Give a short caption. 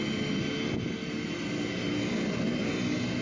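Handheld hair dryer running steadily: a rush of air over the whine of its small fan motor.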